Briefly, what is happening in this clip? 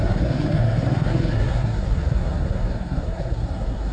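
Motorcycle engine running under way at a steady pace.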